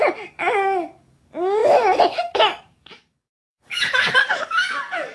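Baby laughing in about five short bursts of high, wavering giggles with brief gaps between them. Near the end, a longer drawn-out vocal sound wavers and slides downward in pitch.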